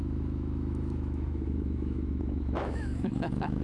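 Honda CTX700N's 670cc parallel-twin engine running at a steady pitch as the motorcycle cruises, heard from the rider's seat. A short burst of voice cuts in about two and a half seconds in.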